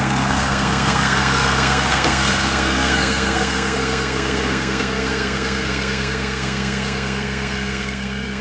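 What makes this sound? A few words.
skid-steer loader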